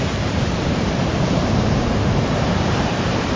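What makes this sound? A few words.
ocean surf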